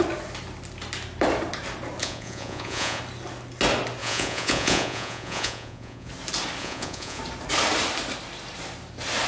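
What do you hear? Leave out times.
Packing tape being pulled and torn off a large cardboard shipping package by hand, with cardboard rustling and scraping and occasional sharp knocks as the board is moved.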